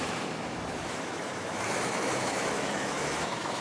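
Steady rushing noise of road traffic, with trucks going by; the deepest rumble drops away near the end.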